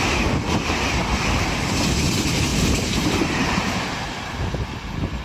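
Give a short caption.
Freight train hauled by an E652 electric locomotive passing close by on the platform track.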